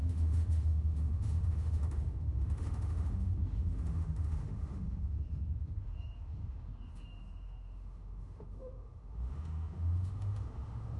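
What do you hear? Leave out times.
International VT365 V8 turbo-diesel of an IC CE200 school bus running on the road, heard from inside the passenger cabin, on freshly replaced injectors.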